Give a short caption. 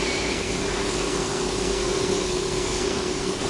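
CNC nesting router cutting a board.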